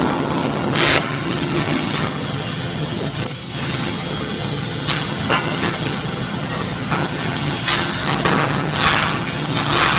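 Stick arc welding on a steel frame joint: the arc's steady crackling hiss, with a brief drop about three seconds in.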